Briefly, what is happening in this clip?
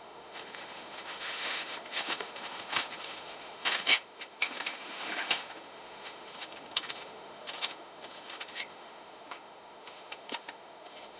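Clinks and rattles of gear being handled.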